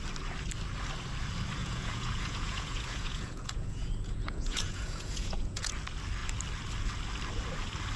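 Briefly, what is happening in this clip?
Sharp clicks and taps of a baitcasting rod and reel being handled while casting and retrieving, about ten of them at irregular intervals, over a steady low outdoor rumble.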